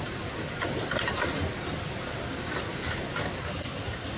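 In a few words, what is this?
scraping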